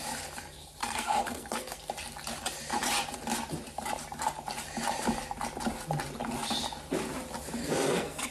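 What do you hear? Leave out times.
Wet, scraping strokes of a stirrer working all-purpose filler powder and water into a paste inside its plastic tub.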